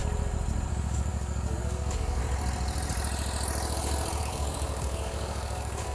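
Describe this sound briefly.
Scag Turf Tiger II zero-turn mower's V-twin engine running steadily while the mower stands still.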